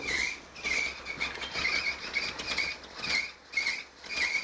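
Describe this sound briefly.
Toyota FJ40 Land Cruiser engine running with a loud, wavering high squeal from the front of the engine.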